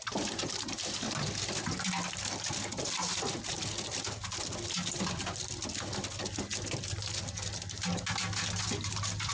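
Live shrimp and small fish flicking and splashing in the shallow water of a tray and net as they are sorted by hand: an irregular patter of small splashes and drips.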